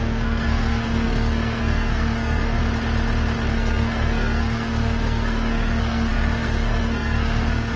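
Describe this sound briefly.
Tow truck's diesel engine idling steadily.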